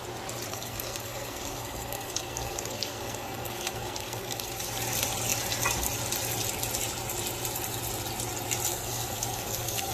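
Chicken drumsticks sizzling and bubbling in their own juices and oil in a frying pan: a steady hiss with scattered small pops, a little louder from about five seconds in.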